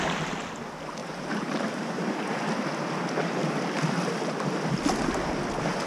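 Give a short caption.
Water sloshing and lapping around a kayak being paddled, with paddle strokes splashing.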